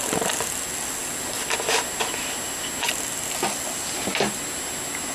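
Sparse clicks of a computer keyboard and mouse: a short cluster at the start, then single clicks about once a second, the loudest a close pair a little past halfway. Under them runs a faint steady high whine.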